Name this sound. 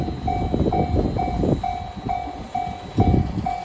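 crossing alarm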